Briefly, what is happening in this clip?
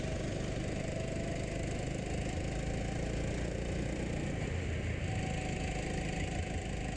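Racing go-kart engine running hard at speed, heard onboard the kart.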